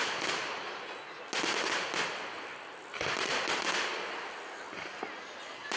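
Fireworks display: four volleys of quick, sharp bangs, several reports in each, with the echo fading away between volleys.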